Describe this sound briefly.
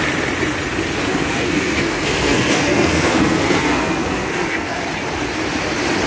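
Red Sea waves breaking and washing onto the shore, a steady rush of surf that swells louder a few times as bigger waves come in.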